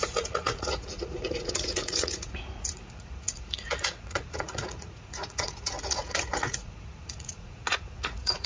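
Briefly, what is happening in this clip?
Irregular light metallic clicks and ticks of a precision pentalobe screwdriver working the screws of a MacBook Pro's aluminium bottom case as the screws are backed out.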